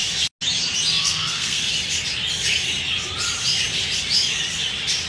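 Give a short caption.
Many small cage birds chirping and chattering continuously.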